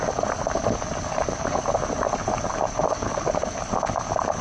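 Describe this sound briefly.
Soft rustling with many small irregular crackles, the sound given for a millipede crawling over dry leaf litter, over a steady high hiss.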